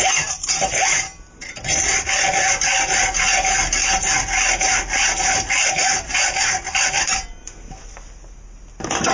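Hand file stroking back and forth across small brass pieces clamped in a bench vise: a few strokes, a short pause, then a steady run of quick strokes for about five seconds, then a stop and one last stroke near the end.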